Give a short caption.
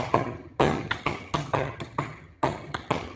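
Tap shoes striking a wooden floor in a fast tap-dance combination.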